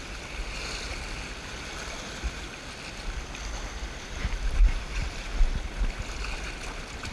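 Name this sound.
waves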